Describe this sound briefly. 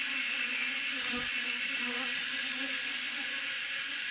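Honeybee swarm clustered on a branch, a steady dense buzz of many bees.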